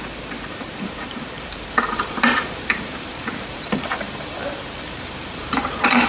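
Small metallic clicks and taps of screws and a hand tool on a metal gantry plate as the screws into the linear guide block are fastened, with two louder knocks, about two seconds in and again about five and a half seconds in.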